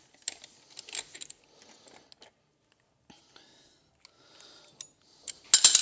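Metal hand tools clinking and rattling: a wrench and socket worked at a stuck wheel nut, then tools handled on a concrete floor. A few sharp metallic clanks near the end are the loudest sounds.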